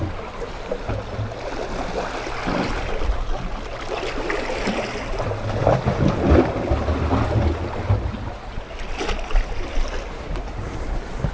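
Small sea waves lapping and sloshing against shoreline rocks, with wind rumbling on the microphone. A sharp click just after the start and another about nine seconds in.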